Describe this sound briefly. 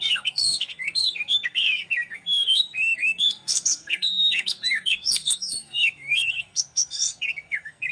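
Oriental magpie-robin singing in full voice: a rapid, nearly unbroken run of high, varied chirps and whistles.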